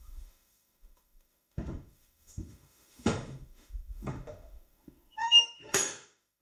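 A solid wooden chair seat blank handled on a workbench: a few knocks and thuds as it is turned and set down against the bench, with a brief squeak just before the last, loudest knock.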